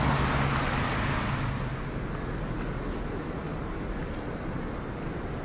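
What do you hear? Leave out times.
Road traffic passing on a city street.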